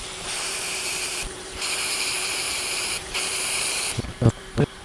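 Hakko FR810B hot air rework station blowing a steady hiss of hot air onto a tiny chip held with tweezers, reflowing the solder to seat a replacement power multiplexer chip on a circuit board. The hiss starts about half a second in, dips twice and stops about four seconds in, followed by a few soft knocks.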